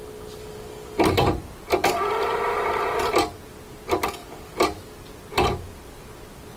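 Nakamichi CR-7A cassette deck's transport mechanism clicking and clunking as it shifts modes. A steady whir of about a second and a half comes from the tape rewinding back to the counter's zero, then a few more mechanism clicks follow as it stops. A faint steady test tone cuts off with the first clunk.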